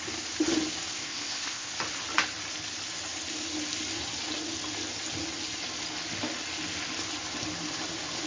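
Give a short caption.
Vegetables sizzling and crackling in hot oil as they are stir-fried in a pan, with a wooden spatula scraping through them.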